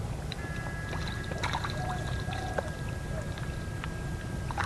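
Water splashing and trickling in a shallow pond as people wade forward through it, with a faint steady high whine underneath.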